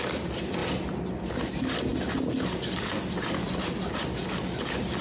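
US paper banknotes being flicked off a stack one at a time from hand to hand in a hand count, a quick run of soft papery snaps.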